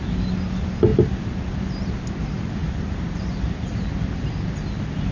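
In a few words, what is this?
tap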